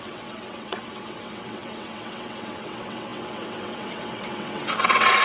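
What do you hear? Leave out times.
A 20-inch Jet bandsaw with a 1¼-inch Resaw King blade cutting the curved outline of a dogwood spatula blank, over the steady hum of the running saw. The cutting comes and goes in several passes.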